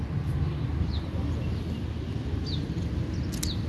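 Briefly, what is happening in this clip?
Small bird chirping outdoors.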